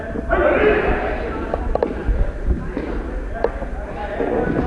Bradfield, Reading, West Berkshire, UK - Karate Grading (Contacts)
Pair of contact microphones picking up the thuds, squeaks and call and response shouts of those undertaking their karate gradings at Bradfield College. This section was recorded during the set-piece 'katas' following the instruction of the teacher or 'Sensei'. Recorded using a Tascam DR-680 MKII and JRF Audio contact microphones.
1 November 2015, 11:30